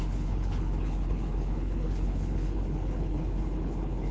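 Diesel railcar running, heard from inside the passenger car: a steady low engine rumble with faint rattles and clicks from the carriage.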